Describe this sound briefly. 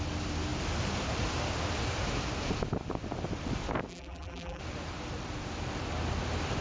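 Wind buffeting the microphone over the wash of choppy sea water, a steady rushing noise with a heavy low rumble.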